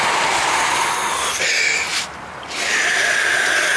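Heavy breathing close to the microphone from a man with COPD: two long rushing breaths, with a short sharp breath between them about halfway through.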